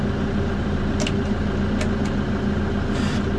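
Hyundai Porter II truck's diesel engine idling steadily, heard from inside the cab, with a few light clicks of the dash radio's preset buttons being pressed.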